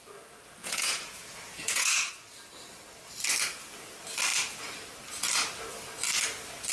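Scissors snipping through fabric, one cut about every second, roughly eight cuts in all, as a skirt piece is cut out along its pattern.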